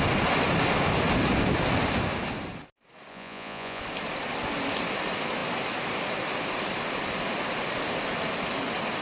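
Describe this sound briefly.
Heavy rain falling steadily on forest foliage and a wet wooden boardwalk, a dense even hiss.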